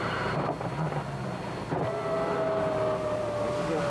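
A small electric motor whines at a steady, slightly falling pitch for about two seconds, starting with a click halfway through, over the steady rumble of a car cabin. There is another click about a second in.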